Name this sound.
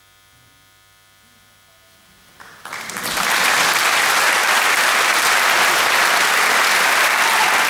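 audience applause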